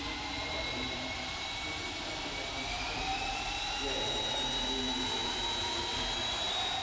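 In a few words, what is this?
RC helicopter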